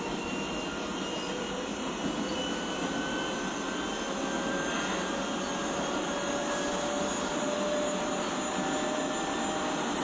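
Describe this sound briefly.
Keio 7000 series field-chopper-controlled motor car running, heard from inside the car: the whine of its traction motors and gears rises slowly in pitch as the train gathers speed, over a steady rumble.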